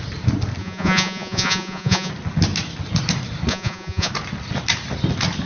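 Hoofbeats of a horse cantering on dirt arena footing: a steady, rhythmic run of dull thuds with sharper clicks.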